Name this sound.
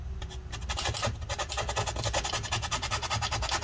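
scraping residue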